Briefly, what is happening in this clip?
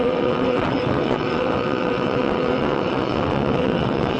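Pit bike's small single-cylinder engine running under way.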